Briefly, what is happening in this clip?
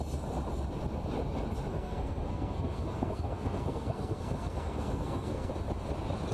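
Freight train cars rolling past close by: a steady heavy rumble of steel wheels on the rails, with clickety-clack and short spells of high-pitched wheel squeal.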